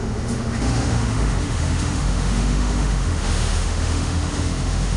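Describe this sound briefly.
Scania N230UB OmniCity bus's five-cylinder diesel engine heard from on board while the bus is under way.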